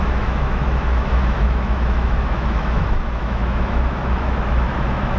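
Steady road and engine rumble inside a moving car driving through a road tunnel.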